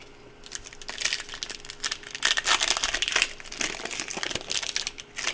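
Foil wrapper of a Panini Prizm football card pack crinkling as it is torn open and handled. A dense crackle starts about half a second in and runs until near the end.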